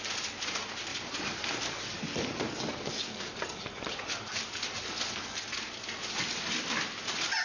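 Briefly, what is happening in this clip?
Puppies scrambling over newspaper, the sheets rustling and crackling.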